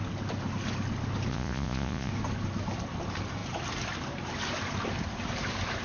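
Small boat's outboard motor running slowly with a steady hum, with wind noise on the microphone.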